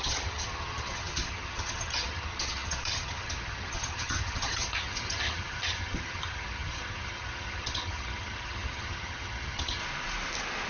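Typing on a computer keyboard: irregular key clicks, busier in the first half and thinning out to a few scattered taps later.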